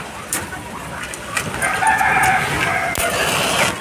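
A rooster crows for about two seconds in the background, and a little after three seconds a matchstick is struck against the side of a matchbox with one sharp scrape and catches light.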